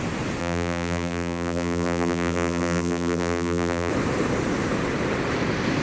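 Floodwater of the river Bode rushing over a submerged weir: a steady rush of water that gets a little louder about one and a half seconds in.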